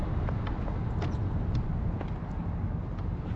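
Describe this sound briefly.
Tow truck driving: a steady low engine and road rumble, with a few light clicks and rattles scattered through it.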